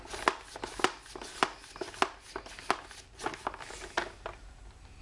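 Air pump of a Buzz Bee Ultimate Missile Blaster being worked by hand to pressurise it for a dart shot. It makes a steady series of sharp plastic clicks, roughly one every half second or so.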